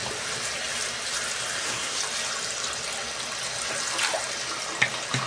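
A bathroom tap running into the sink, a steady rush of water, with a couple of short sharp knocks about four and a half seconds in.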